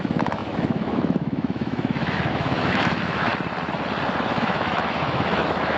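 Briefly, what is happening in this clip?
Black Hawk-type military helicopter running close by, its rotor blades beating steadily over the engine noise.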